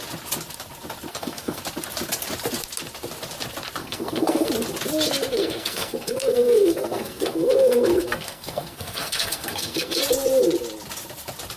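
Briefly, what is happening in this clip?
Domestic tumbler pigeons cooing in a small enclosed loft.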